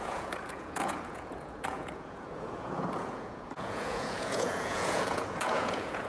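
Skateboard wheels rolling on concrete, with scattered sharp clacks of the board against the concrete and two louder clacks in quick succession about five seconds in.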